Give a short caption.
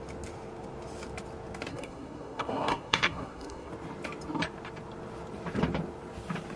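Small tools and a circuit board being handled on a workbench, with light clicks and taps scattered through and a few louder knocks, over a steady hum.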